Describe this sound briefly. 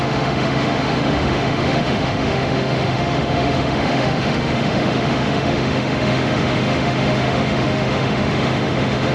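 Motorcycle engine running at a steady cruising pace with heavy wind and road noise while riding; the engine note holds constant throughout.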